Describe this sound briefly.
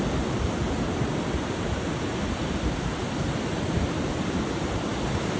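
Surf breaking and washing up a sandy beach in a steady wash of noise, with wind buffeting the microphone.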